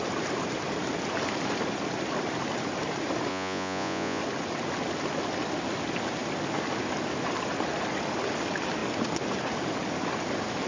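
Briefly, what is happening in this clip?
Shallow, rocky river rushing steadily over stones, a constant even noise of running water.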